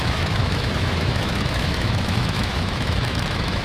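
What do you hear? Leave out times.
Falcon 9's nine Merlin 1D first-stage engines at full thrust during ascent, heard as a steady deep rumble with a rough hiss above it.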